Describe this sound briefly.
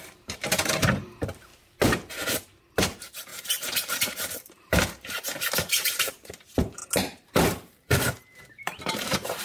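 A pointed metal tool jabbed again and again into a polystyrene foam box, punching holes through its bottom: an irregular run of sharp squeaky crunches and knocks of the foam.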